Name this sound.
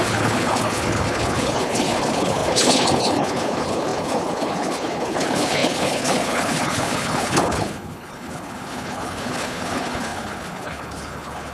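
tractor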